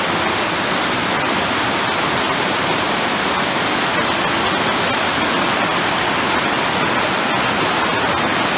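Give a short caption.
Mountain river rushing over rocks in white-water rapids: a steady, even rush of water.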